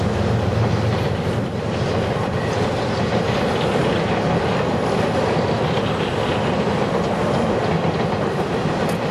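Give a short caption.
Freight train of open-top coal hopper cars rolling past across a steel truss bridge: a steady rumble and rattle of steel wheels on the rails, with scattered clicks from the wheels.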